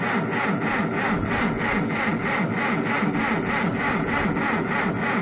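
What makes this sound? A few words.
tractor starter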